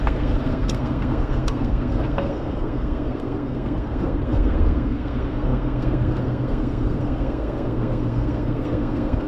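A mountain bike being ridden on knobby XC race tyres: a steady rolling hum and low rumble, with scattered sharp clicks and rattles from the bike.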